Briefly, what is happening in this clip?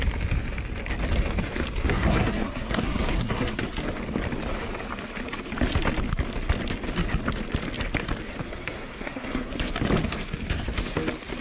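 Mountain bike descending a rocky trail: tyres rolling over rock and gravel, with frequent knocks and rattles from the bike.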